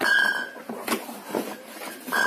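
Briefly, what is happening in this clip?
Cardboard beer carton being opened by hand: its top flaps scraped and pulled back, with about five or six sharp knocks and scrapes, and the glass bottles inside clinking.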